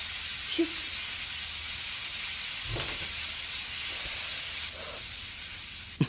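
Stovetop pressure cooker venting steam through its weight valve in a steady hiss. The hiss softens about four and a half seconds in, and a few short, loud sounds come near the end.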